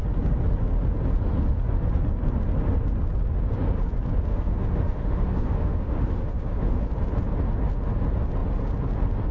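Steady road and wind noise inside a Mercedes-Benz car's cabin while driving at speed, a loud, dense rumble heaviest in the lows.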